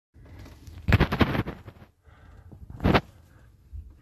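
A few knocks and handling noises: a cluster of clattering knocks about a second in and one sharp knock near three seconds, over a low noisy background.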